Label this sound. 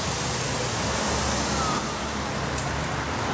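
traffic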